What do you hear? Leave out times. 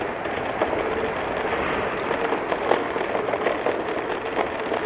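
Self-balancing hoverboard rolling over a bare concrete car-park deck: a steady rumble from the small wheels, with a faint motor hum that wavers a little in pitch and scattered light clicks and knocks.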